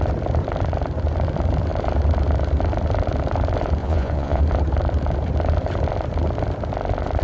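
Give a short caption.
Engine and road noise heard inside a vehicle's cab while driving at highway speed: a steady low rumble with a constant light rattle.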